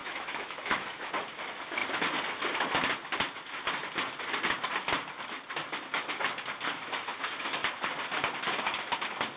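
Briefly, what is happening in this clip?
Large hailstones pelting down, a dense, unbroken clatter of countless small impacts on the ground and trees, very loud.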